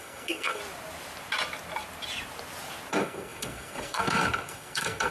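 Scattered clinks and knocks of dishes, utensils and kitchen gear being handled at a camper's outdoor camp kitchen, the loudest about three and four seconds in.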